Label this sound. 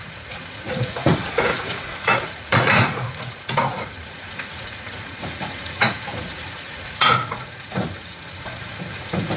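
stirring pot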